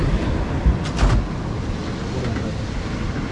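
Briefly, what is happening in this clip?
Wind buffeting the microphone, a rough, uneven rumble, over a steady wash of noise from the sea.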